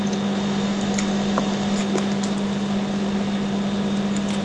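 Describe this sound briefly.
Mouth-close eating sounds: chewing and smacking on chicken and rice eaten by hand, with a few sharp clicks, over a steady low hum.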